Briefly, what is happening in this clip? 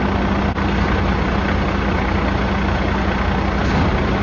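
Freightliner 114SD heavy truck's diesel engine idling steadily, with a constant low hum under the running noise.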